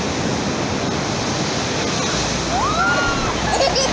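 Ocean surf washing up a sandy beach, a steady rush of breaking waves.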